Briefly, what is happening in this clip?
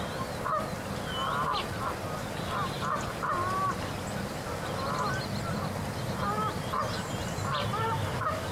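Waterbirds calling.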